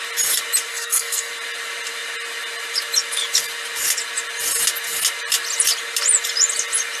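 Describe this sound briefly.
Scattered clicks and short high squeaks of hinge hardware and screws being handled and driven into a wooden cabinet door with a small cordless screwdriver.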